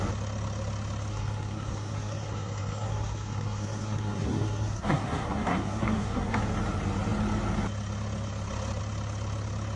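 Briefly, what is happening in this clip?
Heavy vehicle engine running at a steady low hum.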